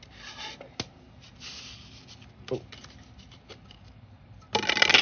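Plastic CD jewel case being handled and opened: a sharp click at the start, a lighter click about a second later and some rubbing, then a louder burst of plastic clattering and scraping about four and a half seconds in.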